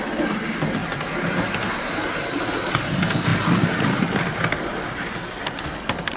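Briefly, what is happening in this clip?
Hornby OO gauge model of an SE&CR H class tank locomotive running along the layout track: a steady rumble of motor and wheels on rail.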